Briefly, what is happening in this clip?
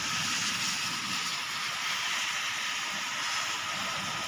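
Torrential rain pouring steadily, an even hiss.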